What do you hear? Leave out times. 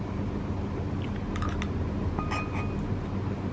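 A person eating chestnut from a bowl: quiet chewing, with a metal spoon clinking and scraping against the ceramic bowl a dozen or so times.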